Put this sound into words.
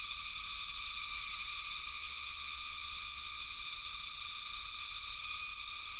Soundscapes > Nature
Cicadas in Erawan Forest, Thailand (Feb 25, 2019)
Recording of intense cicada chorus in the forest of Erawan, Thailand. High-pitched insect sounds.